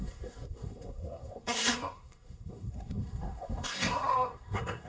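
Giant Brahma chickens calling: two loud, short calls about two seconds apart, with fainter clucking between.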